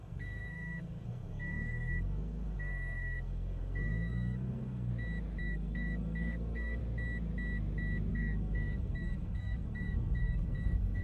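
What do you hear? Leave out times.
Scion FR-S's flat-four engine running, with road rumble, heard inside the cabin.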